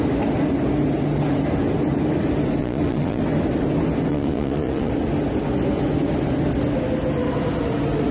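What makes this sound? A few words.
metro train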